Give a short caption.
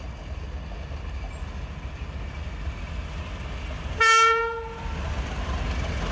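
Train horn sounding a short blast.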